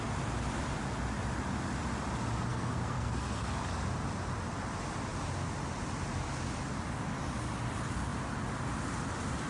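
Steady outdoor noise, mostly wind rumbling on the microphone, with a continuous hiss.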